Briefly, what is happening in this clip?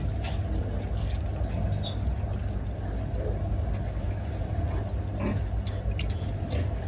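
Piglets drinking from a metal nipple drinker and shuffling on a slatted metal floor, giving scattered light clicks and taps over a steady low mechanical hum.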